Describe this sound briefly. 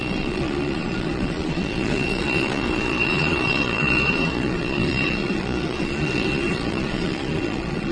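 Jet aircraft engine running.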